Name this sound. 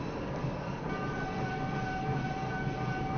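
machinery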